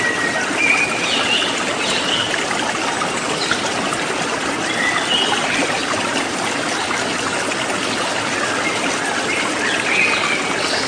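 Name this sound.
running water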